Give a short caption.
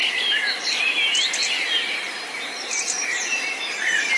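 A chorus of small birds chirping and twittering, with many quick high calls overlapping.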